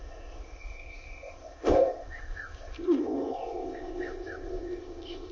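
A single sharp knock, then an animal's long drawn-out call that rises briefly and holds one steady pitch for a couple of seconds. Faint bird chirps repeat in the background.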